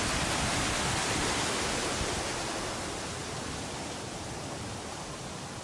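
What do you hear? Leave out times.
Small spring-fed waterfall splashing into a rock pool: a steady rush of falling water.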